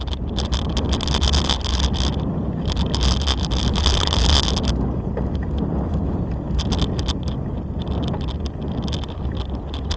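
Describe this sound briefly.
Bicycle tyres rolling and crunching over a gravel and dirt track, with the bike rattling over the bumps and a constant low rumble underneath.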